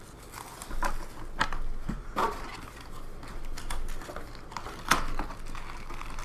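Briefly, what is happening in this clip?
Trading card packaging being crinkled and torn by hand: irregular rustles with short snaps, as packs and wrappers are handled and opened.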